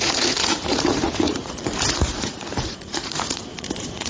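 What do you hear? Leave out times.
Cardboard box and plastic packaging being pulled open and handled by hand: irregular crinkling, tearing and scraping.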